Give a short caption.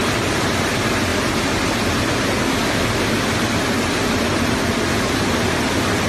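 Seven-colour rotogravure printing machine for plastic film running, a loud, steady, even rush of machine noise with no distinct knocks or rhythm.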